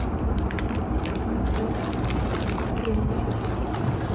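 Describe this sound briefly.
Soft plastic packaging of wet-wipe packs crinkling and crackling as it is handled, with many sharp crackles.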